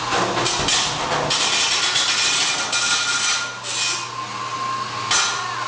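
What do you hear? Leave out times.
Beetleweight combat robots fighting: the electric whine of a spinning disc weapon and drive motors wavers in pitch, broken by repeated sharp metal-on-metal hits as the spinner strikes the steel wedge robot and the arena walls.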